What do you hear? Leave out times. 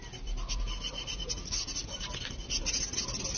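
A strip of WD-40-soaked abrasive scrubbing pad rubbed rapidly back and forth along a steel fan-motor rotor shaft to clean it.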